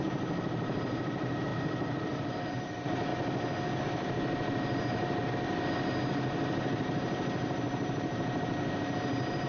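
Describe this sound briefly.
Helicopter cabin noise: a steady drone from the rotor and engine, with several constant high tones above it, heard from inside the cabin.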